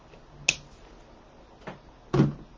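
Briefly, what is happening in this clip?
Hands working wired faux fall foliage and zip ties on a grapevine wreath: a few isolated sharp clicks.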